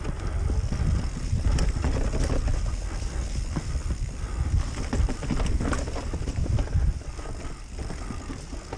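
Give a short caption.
Mountain bike being ridden over rough ground: tyre noise, with frequent rattles and knocks from the bike, and wind rumbling on the microphone.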